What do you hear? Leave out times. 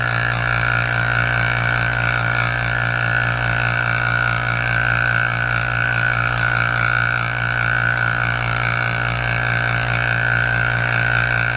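Electric vacuum pump of a Sonnax vacuum test machine running steadily with a low hum and a higher whine, drawing vacuum on a transmission valve body's circuits in a leak test.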